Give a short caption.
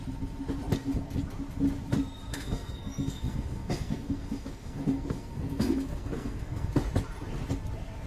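Indian Railways express passenger coach heard from its open doorway as the train runs into a station: a steady rumble and hum of wheels on rail, with irregular sharp knocks as the wheels pass over rail joints and points.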